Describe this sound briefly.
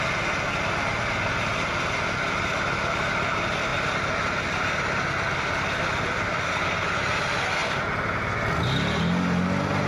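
A 4x4's engine running steadily.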